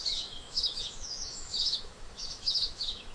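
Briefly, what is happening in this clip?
Small songbirds chirping and twittering without pause.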